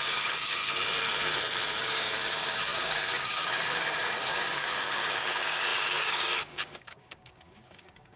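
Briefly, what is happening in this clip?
Scroll saw with a #7 Pegas spiral blade cutting through birch plywood, a steady rasping saw noise over the motor's low hum.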